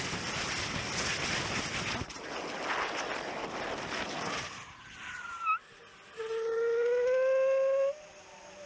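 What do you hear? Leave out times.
Rocket motor firing close to the camera.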